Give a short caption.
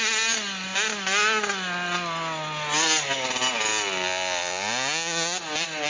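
Small dirt bike's engine revving up and down as it is ridden around the motocross track.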